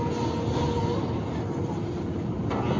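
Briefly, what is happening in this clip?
Hino tractor truck hauling a trailer loaded with a steel box girder rolling slowly past close by: the diesel engine runs under a steady rattle and clatter of the trailer and its load chains.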